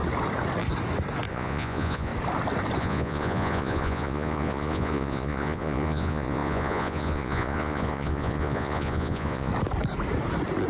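Wind buffeting the microphone in a steady rumble, over small waves lapping in shallow water.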